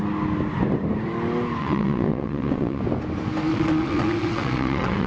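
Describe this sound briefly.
BMW E46 drift car sliding through a course: the engine is revved up and down over and over as the tyres squeal.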